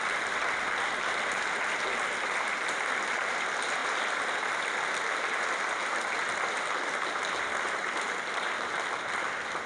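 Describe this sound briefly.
Audience applauding in a concert hall.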